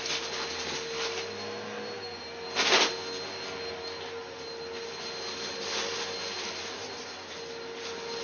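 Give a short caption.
Shark upright vacuum cleaner running on carpet with a steady motor whine, sucking up small pieces of cut cardboard that rattle and crunch through the brushroll.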